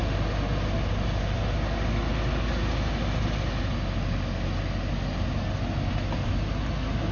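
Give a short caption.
Diesel engine of a log-laden Thaco Forland FC950 4WD truck running steadily under load as it crawls slowly along a muddy forest track, a constant low drone.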